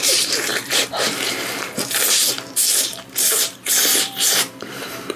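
Close-miked chewing of roast whole chicken: a run of moist mouth and crunching sounds in an uneven rhythm of about two a second.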